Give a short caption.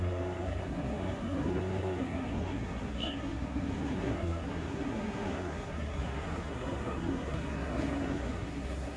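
Off-road 4x4's engine revving hard in surges as it climbs a steep, rough track.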